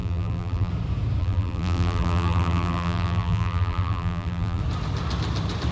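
Rocket launch simulation playing over a theatre sound system: a loud, steady low rumble of a Saturn V lift-off. About two seconds in, a hiss joins it. Near the end a fast rattle comes in, the simulated shaking of the room.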